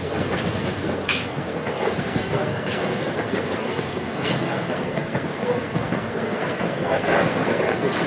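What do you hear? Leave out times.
Container wagons of a long intermodal freight train rolling past, their wheels clicking over the rails.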